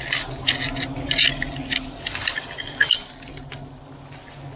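Dry vines, twigs and dead leaves crackling and snapping as thick brush is pushed aside by hand, a handful of short sharp snaps with the loudest about three seconds in.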